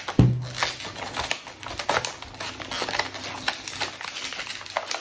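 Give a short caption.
Stiff plastic blister packaging of a colored pencil set being pried and peeled open by hand: irregular crackling and clicking of the plastic.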